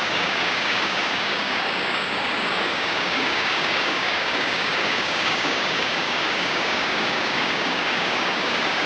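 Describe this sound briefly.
Steady hiss of static from a blank stretch of analog videotape: an even noise with no other sound in it.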